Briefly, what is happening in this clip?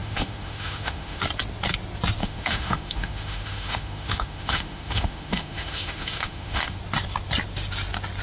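Tarot cards being shuffled by hand: a faint, irregular patter of small clicks as the cards slide and knock against each other.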